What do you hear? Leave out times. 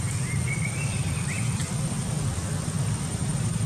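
A steady low rumble.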